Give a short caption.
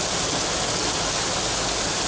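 Heavy rain pouring onto a wet asphalt street: a loud, steady rush of drops splashing on the road.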